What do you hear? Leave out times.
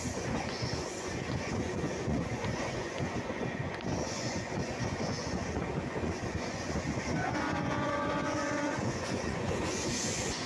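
Train running at speed, heard from on board: steady running noise with wheels clattering over the rail joints.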